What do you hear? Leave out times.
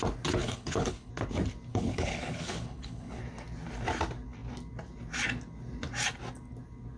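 A metal fork cutting into apple pie and scraping and clicking against the pie's container.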